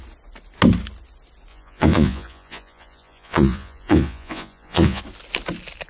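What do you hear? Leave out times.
Two adzes chopping into a tree in turn: about thirty solid wooden blows, often in quick pairs, each with a short ring, over a very clean, quiet background.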